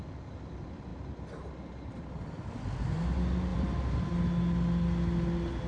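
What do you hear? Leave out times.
Mack MR garbage truck's diesel engine idling.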